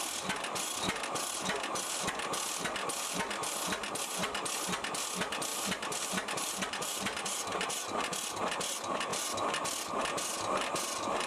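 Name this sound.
stationary engine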